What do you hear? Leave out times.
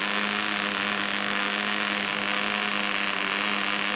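PAW 55 model aircraft diesel engine, a tiny single-cylinder two-stroke, running steadily at high speed with its propeller turning: a loud, even, high-pitched buzz.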